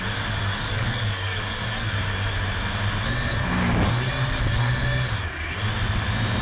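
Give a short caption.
Multirotor drone's electric motors and propellers whirring in a steady multi-tone buzz, picked up by its own onboard camera.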